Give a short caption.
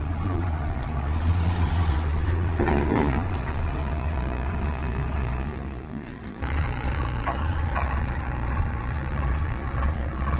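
Heavy diesel engines running steadily.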